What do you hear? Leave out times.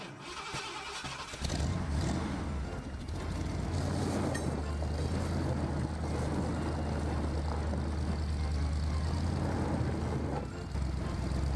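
1979 Ford one-ton truck's engine running as the truck is driven, its note rising and dropping several times with the throttle.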